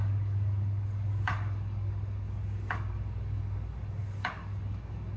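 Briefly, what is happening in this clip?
Chef's knife slicing through zucchini and striking a wooden cutting board.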